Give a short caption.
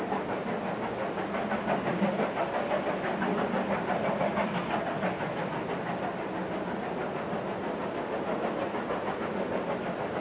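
Steam locomotive working under steam, a fast, steady run of exhaust beats over a constant rushing hiss.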